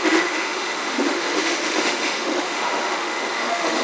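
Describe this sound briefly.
Running noise inside an Indonesian K3 economy passenger coach at about 95 km/h: a steady rumble and hiss of wheels on rail, broken by occasional sharp clacks from the track.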